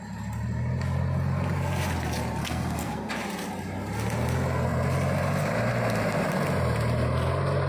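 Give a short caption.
Old Toyota Land Cruiser hardtop 4x4, loaded with sawn timber, crawling in low gear with its engine revving up and down, growing louder as it comes close. A few sharp snaps of sticks breaking under the tyres.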